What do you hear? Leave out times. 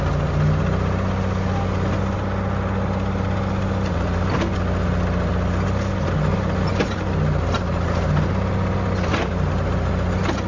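Ford 555C backhoe's engine running steadily under hydraulic load as the bucket digs in beside a pine to break up its roots, with scattered sharp clicks and clunks.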